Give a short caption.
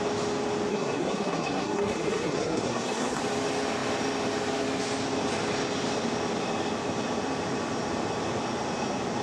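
Steady machinery noise: an even rushing din with a constant hum underneath, unbroken throughout, with a few brief hisses on top.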